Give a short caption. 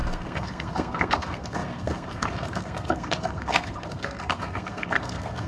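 Rottweiler lapping a dog smoothie from a stainless steel bowl: a quick, irregular run of wet licks and slurps.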